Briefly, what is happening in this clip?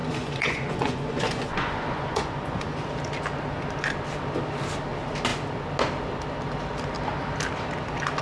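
Raw eggs being cracked on the edges of plastic tubs and dropped into chicken marinade: a long run of sharp, irregular taps and cracks, over a steady low hum.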